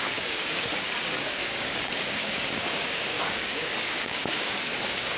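Steady hiss of water splashing in a large stone fountain, with a couple of faint clicks about four seconds in.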